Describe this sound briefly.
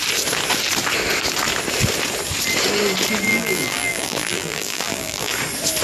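Irregular footsteps of a person walking, with faint voices talking in the background.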